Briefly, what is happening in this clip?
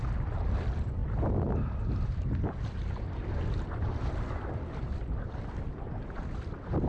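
Strong wind buffeting the microphone, a loud steady rumble with a few brief louder gusts.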